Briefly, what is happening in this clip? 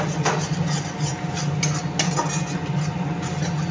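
A metal spatula scraping and clinking against a metal kadai as a thick masala is stirred, with irregular knocks over a steady low hum.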